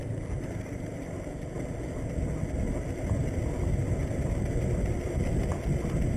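Wind buffeting the microphone during a bike ride, over the rumble of bicycle tyres rolling on pavement; it grows louder about two and a half seconds in.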